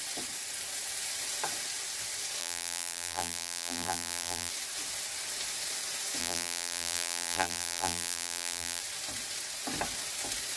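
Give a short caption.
Potatoes with onion and garlic frying and sizzling in a pan, stirred and scraped with a utensil.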